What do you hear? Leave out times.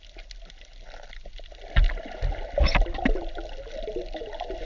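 Water heard underwater through a GoPro's housing.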